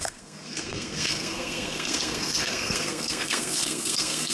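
Shredded fresh cabbage being added to a pot of soup: soft rustling and squishing with scattered small clicks and taps.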